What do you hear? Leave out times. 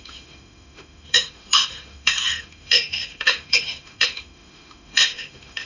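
Metal fork and knife clinking and scraping against a ceramic plate while cutting food.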